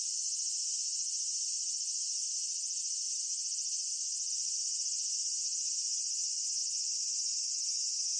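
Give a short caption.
Cicadas buzzing steadily in a high-pitched chorus.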